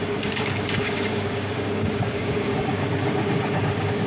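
A quick run of light clicks from small hard objects being handled, about half a second to a second in, over a faint steady hum.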